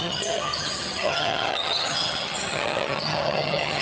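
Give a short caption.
Basketball game in a gym: a ball dribbled on the hardwood floor and players' and spectators' voices calling out, echoing in the large hall.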